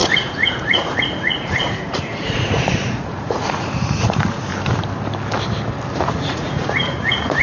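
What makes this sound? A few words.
bird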